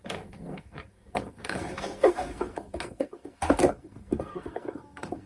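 Cardboard product box being handled and pried open by hand: scattered taps, knocks and rubbing on the box, with one louder thump a little past halfway.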